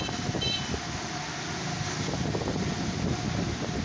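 Engine and road noise of a moving vehicle, heard from on board as a steady, loud rumble. Two brief high chirps sound within the first second.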